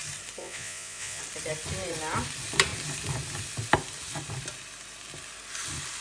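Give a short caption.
Potato, carrot and onion samosa filling sizzling in oil in a pan while being stirred and scraped with a utensil.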